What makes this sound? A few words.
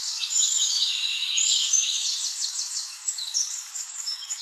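bird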